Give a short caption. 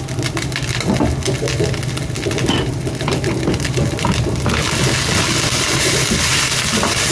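Fried rice sizzling in a pan on a gas stove while a wooden spatula stirs it, with light scraping clicks.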